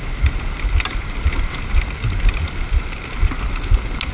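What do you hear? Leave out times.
Dog sled running over packed snow: steady scraping hiss of the runners.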